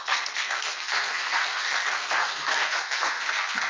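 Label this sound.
applause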